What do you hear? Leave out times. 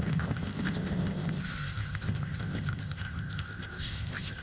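Water splashing and rushing along the hull of a radio-controlled Laser model yacht as it sails through chop, heard close up from its deck.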